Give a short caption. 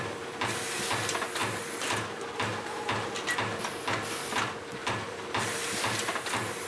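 FAS TW475 turret winder with its TU2201 roll-wrapping tape unit running continuously.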